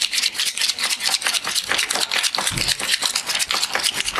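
A thick stack of paper banknotes being counted by hand at high speed, each note flicked past the thumb with a crisp paper snap, in a rapid unbroken run of ticks.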